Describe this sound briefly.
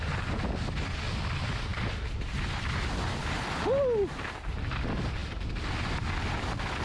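Wind buffeting the microphone of a point-of-view camera on a skier moving fast downhill, with skis sliding over soft snow, a steady rushing noise with a heavy low rumble.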